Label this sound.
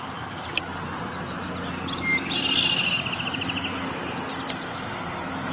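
bluebird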